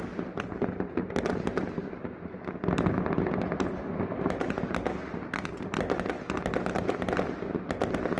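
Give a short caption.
Many fireworks going off close by.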